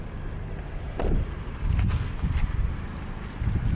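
A car door shut with a single loud thump about a second in, followed by a few softer knocks, over a low steady outdoor rumble.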